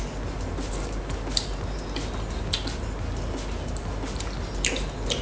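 A person chewing spicy glass noodles close to the microphone: scattered soft, wet clicks and smacks a few times a second, over a steady low hum.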